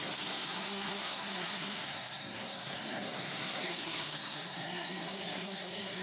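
Several two-stroke Rotax Max racing kart engines running at race speed as a pack laps the dirt oval, a steady mixed drone whose pitches waver as the drivers work the throttles.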